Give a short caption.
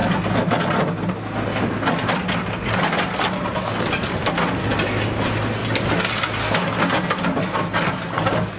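JCB backhoe loader's diesel engine running steadily while its bucket smashes into a brick house, with repeated crunching and clattering of breaking masonry and debris.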